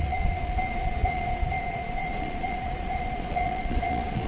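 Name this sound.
train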